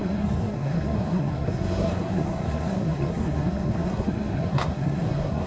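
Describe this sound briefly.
Class 140 (E40) electric locomotive.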